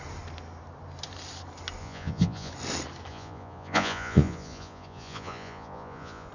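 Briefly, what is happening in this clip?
Small metal carburetor parts and hand tools clicking and clinking as a Rochester Quadrajet four-barrel carburetor is disassembled: a dozen or so scattered light clicks and taps.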